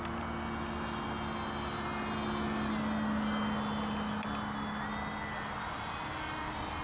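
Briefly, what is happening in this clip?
RC parkjet model airplane's electric motor and propeller running in flight overhead.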